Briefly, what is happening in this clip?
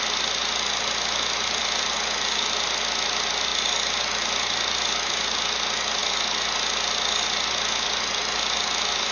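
16mm film projector running: a steady mechanical whir with a constant high whine.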